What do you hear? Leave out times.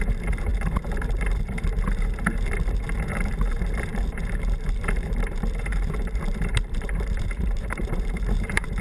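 Steady low rumble and wind buffeting on the microphone of a camera riding along on a mountain bike, with tyres rolling over a rough dirt forest trail. It is loud and even, with no break.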